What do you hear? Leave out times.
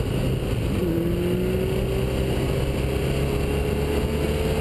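Onboard sound of a BMW touring motorcycle at road speed: heavy wind rush over the camera with the engine note underneath.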